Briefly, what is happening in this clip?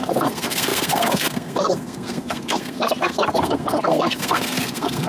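Gloved hands working a damp sand, perlite and cement refractory mix in a plastic mixing tub: irregular gritty scraping and wet squishing, with louder stretches of stirring.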